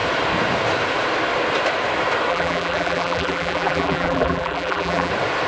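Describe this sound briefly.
ED4M electric multiple unit running past: a steady, loud rumble of wheels and running gear as the train goes by.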